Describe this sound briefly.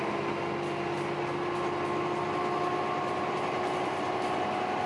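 Articulated bus engine and drivetrain running under way, heard from inside the passenger cabin.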